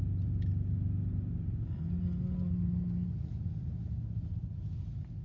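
Car engine and road noise heard from inside the cabin while driving slowly: a steady low rumble. The engine note strengthens for about a second near the middle.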